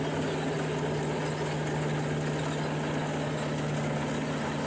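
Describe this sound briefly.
Yanmar AW82 combine harvester, fitted with a Hyundai turbo, running steadily while cutting rice.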